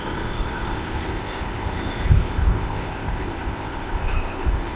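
Steady low background rumble with a constant hum, and one soft low knock a little over two seconds in.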